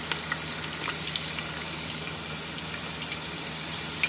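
Sliced onions and whole spices sizzling steadily in hot oil in a pot, with scattered small crackles.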